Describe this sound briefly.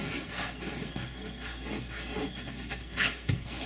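Fine steel fountain-pen nib scratching faintly across paper in a series of short strokes, a nib the reviewer finds not the smoothest.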